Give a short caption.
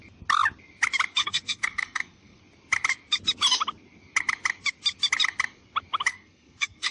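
Watercock calls.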